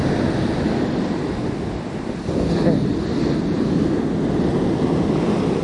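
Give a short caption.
Ocean surf breaking and washing up the beach, with wind buffeting the microphone.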